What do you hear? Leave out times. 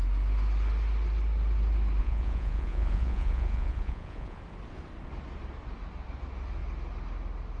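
Road traffic on a city avenue.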